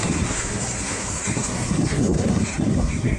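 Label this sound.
sea waves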